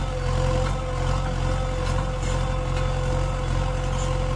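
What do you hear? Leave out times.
Diesel engine of a JCB 3DX backhoe loader running steadily while the backhoe digs earth and swings a loaded bucket, with a steady whine over the engine note.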